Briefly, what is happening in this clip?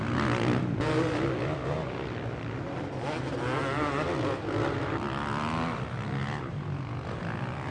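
Motocross bikes racing, including a Kawasaki KX450F four-stroke, with engines revving up and down over and over as the riders accelerate, shift and back off through the corners.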